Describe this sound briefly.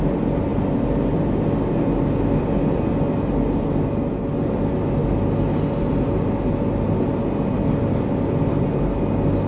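Freight train of sliding-wall box wagons rolling slowly through station points and curves, with a steady rumble.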